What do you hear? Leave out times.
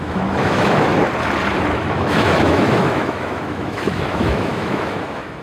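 Small waves washing onto a pebble beach.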